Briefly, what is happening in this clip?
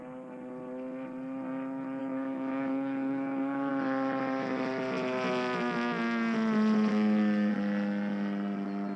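Piston engine of a 116-inch Skywing NG radio-control aerobatic airplane running in flight, a steady drone.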